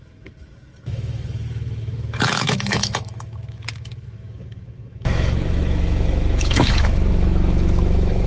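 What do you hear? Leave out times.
Small coloured light bulbs cracking and popping one after another as a car's tyre rolls over them on asphalt, over the low rumble of the car creeping forward. There are about six sharp cracks.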